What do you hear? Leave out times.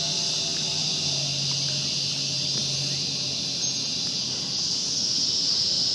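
Steady, high-pitched drone of an insect chorus, with a faint low hum underneath.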